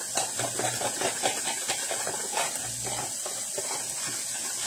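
A spoon stirring a seasoning mix with water in a plastic prep bowl, a quick run of small scraping ticks, over the steady hiss of sausage and onions frying in a pan.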